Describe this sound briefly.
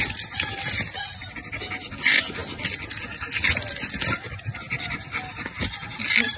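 A puppy tearing and chewing a dry coconut husk: fibres ripping and rustling in a steady run of scratchy clicks.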